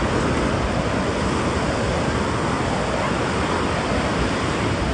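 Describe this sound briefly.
Ocean surf washing onto a sandy beach, a steady, even rush of small breaking waves with no distinct crashes.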